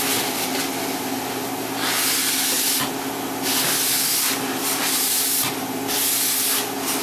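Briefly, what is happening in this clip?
Folded paper towel rubbing over a dyed curly maple veneer board, wiping in an oil finish.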